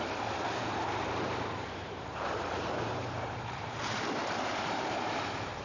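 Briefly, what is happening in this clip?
Small ocean waves breaking and washing up on a sandy shore, the surf noise rising and falling in several swells.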